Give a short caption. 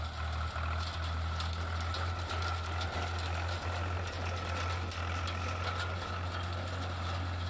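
Swaraj 735 tractor's three-cylinder diesel engine running steadily under load as it drives over dry crop stalks, with the crackle of stalks being crushed under the tyres.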